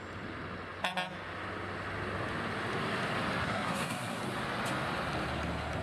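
A Scania R-series truck pulling a curtainsider trailer drives past, its engine and tyre noise swelling as it comes closest. About a second in, two short toots of its horn.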